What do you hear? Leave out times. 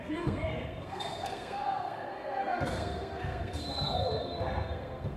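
Gym game noise during a volleyball rally: players and spectators calling out in an echoing gymnasium, with thuds of the ball being struck and a few short high squeaks.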